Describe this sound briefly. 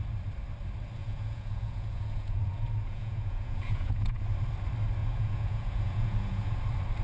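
Mercedes-Benz C280's engine running hard at track speed, heard from inside the cabin with steady tyre and wind noise.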